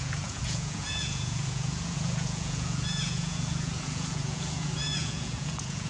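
A short, high-pitched animal call repeated about every two seconds, four times, over a steady low rumble, with a few faint clicks.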